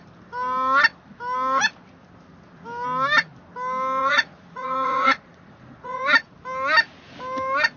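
Canada goose honking: about nine loud, close honks, each rising in pitch and breaking off at the top, spaced about a second apart and stopping near the end.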